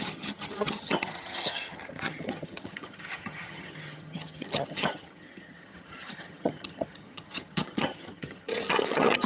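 Cooking utensils clinking and scraping against cookware, with a few separate sharp knocks and a busier stretch of scraping near the end.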